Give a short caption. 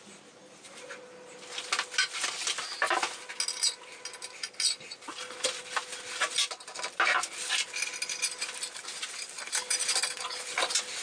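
A metal milling-machine tilting angle table being handled and wiped: repeated sharp clinks and knocks of metal parts, with cloth rubbing and plastic sheeting rustling in between. A faint steady hum sits underneath.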